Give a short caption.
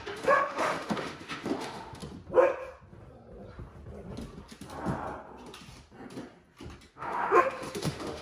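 Siberian huskies barking at an unfamiliar masked figure.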